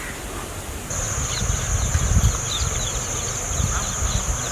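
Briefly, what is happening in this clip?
Insects in the grass.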